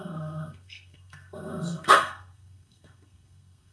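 Dog holding a long, low vocal note that stops about three-quarters of a second in, then a short build-up and one sharp bark about two seconds in.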